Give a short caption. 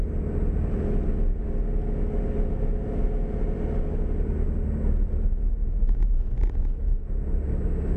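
A motor vehicle's engine running steadily while driving at a constant pace, heard from inside the cab, with low road noise under it.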